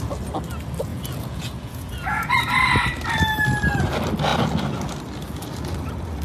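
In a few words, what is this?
rooster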